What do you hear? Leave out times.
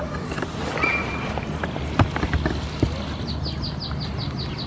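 A young goat's hooves tapping and knocking on wooden boards as it walks and hops, a few sharp knocks spread through, over a low steady hum.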